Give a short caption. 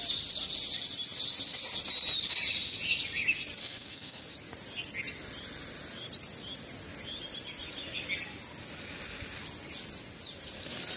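Insects, like crickets, chirping in a steady, high-pitched drone.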